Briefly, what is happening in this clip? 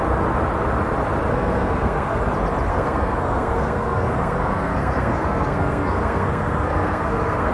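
Compact tractor engine running steadily under load as it pulls a plough through the soil, a constant hum with a few faint held tones that shift slightly in pitch.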